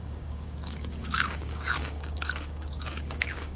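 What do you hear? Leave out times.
Taco-flavour Doritos tortilla chips being bitten and chewed close to the microphone.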